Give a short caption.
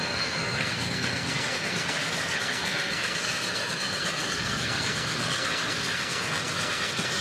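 Union Pacific 844, a 4-8-4 steam locomotive, standing and venting steam with a steady hiss that does not let up.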